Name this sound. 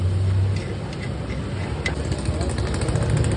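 engine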